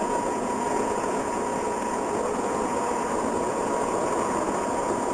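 Diesel engine of a BOMAG BW 213 DH padfoot single-drum roller running steadily, heard from the operator's seat, with a constant high tone running through it.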